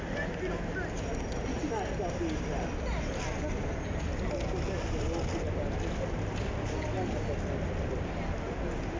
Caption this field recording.
Street vendors outside the underground station selling peppers, radishes and lilies of the valley. (Also a nice example of folk etymology: the man shouting "vitaminpaprika" instead of "pritamine paprika") A tram leaves towards the end.